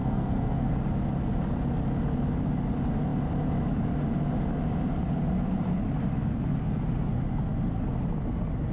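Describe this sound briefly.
A vehicle engine runs steadily under load as it climbs a mountain road, with road and wind noise.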